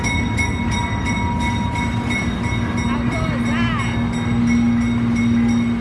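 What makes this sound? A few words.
train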